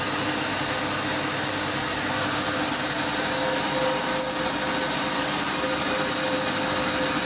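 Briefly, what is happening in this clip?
Siemens 6127 front-loading washing machine on its final spin.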